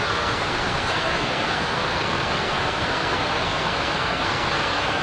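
Steady, even outdoor background noise with no distinct events, after a slightly louder stream-side ambience cuts off about a fifth of a second in.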